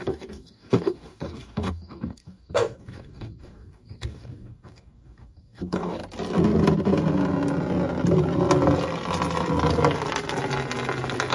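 A few light clicks and knocks as the radiator drain petcock is worked. Then, about five and a half seconds in, coolant starts streaming out of the drain tube into a plastic gallon jug, a steady splashing fill.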